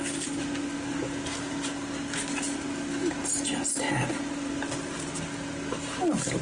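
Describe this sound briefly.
Paper being handled and slid on a cutting mat.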